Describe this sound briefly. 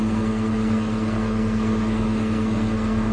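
Steady electrical hum from a car-amplifier dyno bench.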